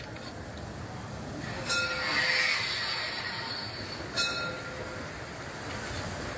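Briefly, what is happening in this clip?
Narrow-gauge steam train of the Molli railway running along street track close by.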